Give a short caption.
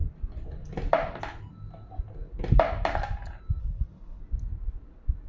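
Coins dropped into a piso wifi vending machine's coin acceptor.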